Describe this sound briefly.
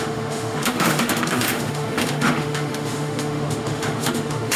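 Electric drill with a keyed chuck running in two bursts as the bit drills down through the doweling jig's steel guide bushing. Each burst has a high whine that falls away as the drill stops. Before them there is a steady hum with a few clicks.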